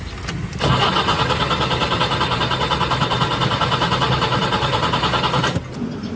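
Car's starter motor cranking the engine with an even, rhythmic pulse. It begins about a second in and cuts off suddenly after about five seconds.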